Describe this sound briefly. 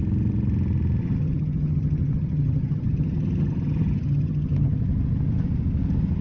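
Keeway K-Light 202's single-cylinder engine running steadily at low revs as the motorcycle rolls along at walking pace.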